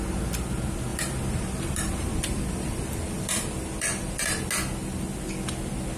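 Metal spoon clinking and scraping against a ceramic plate while scooping up fried rice: about a dozen sharp clinks, the loudest bunched together around the middle.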